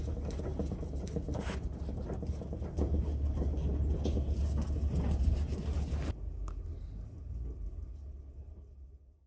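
Field sound from caged white mink on a fur farm: many small clicks and rattles of the animals on the wire-mesh cages over a heavy low rumble. The sound changes abruptly about six seconds in, then fades out near the end.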